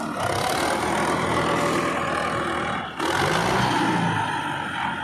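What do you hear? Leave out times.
Sonalika tractor's diesel engine running under load as it drives a rotavator through wet stubble soil. The engine note rises and falls, and the sound breaks off abruptly several times.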